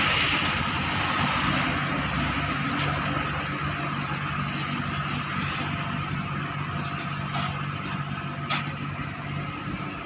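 An engine running steadily, with a constant hiss over it and a couple of sharp clicks near the end.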